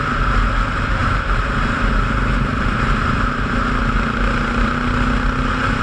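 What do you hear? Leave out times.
A vehicle's engine running steadily under a constant loud rushing noise.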